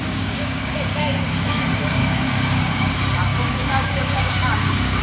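Baby macaque giving many short, high squeaks and chirps in quick succession, over a steady low hum.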